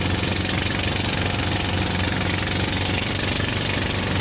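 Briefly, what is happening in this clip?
A boat's engine running steadily under way, a loud low drone with no change in speed, over a steady rushing noise.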